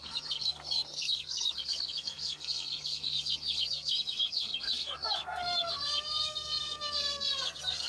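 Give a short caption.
A crowd of baby chicks peeping nonstop, a dense chorus of short, high, falling chirps.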